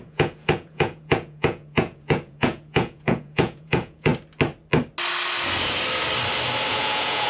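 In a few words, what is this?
hammer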